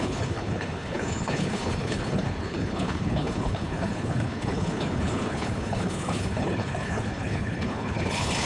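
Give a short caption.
Empty bulkhead flatcars of a long freight train rolling past: a steady rumble and clatter of steel wheels on the rail, with thin wheel squeals and a few brief sharper squeals spread through.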